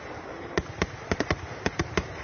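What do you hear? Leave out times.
Vedikkettu fireworks going off: a fast, irregular string of sharp cracks and bangs over a continuous low rumble.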